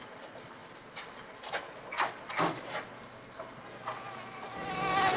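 Steady whining buzz of a swarm of mosquitoes, with a few light clicks about two seconds in; the sound grows louder near the end.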